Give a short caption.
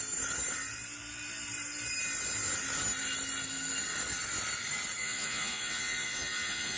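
DeWalt cordless circular saw running steadily, its blade cutting through a sheet of plywood with a continuous high-pitched whine.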